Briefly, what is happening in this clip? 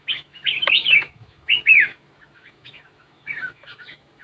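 Red-whiskered bulbuls calling at a cage trap, with short bursts of bright chirping notes that come in irregular clusters, some louder and closer than others.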